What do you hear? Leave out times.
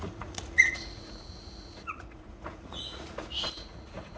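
Young Chinese Crested puppies giving short, high-pitched squeaks a few times.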